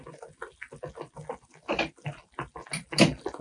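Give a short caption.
Soy-sauce-based noodle soup stock with bonito flakes simmering in an aluminium saucepan: faint, irregular bubbling and popping.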